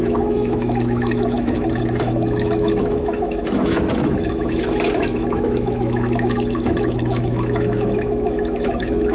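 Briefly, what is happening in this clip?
Zummo Z06N automatic citrus juicer running on lemons: a steady motor hum, broken by a handful of short clunks as fruit drops in and is squeezed, with juice trickling from the spout into a glass jug.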